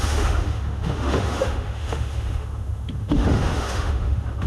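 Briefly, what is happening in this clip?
Wind buffeting the microphone on open water, a steady low rumble with irregular louder gusts, and water lapping.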